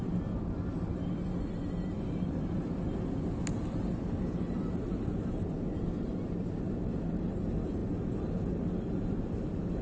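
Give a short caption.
Steady low drone of a car driving, heard from inside the cabin: engine hum and road noise.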